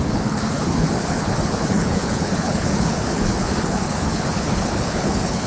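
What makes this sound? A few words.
waterfall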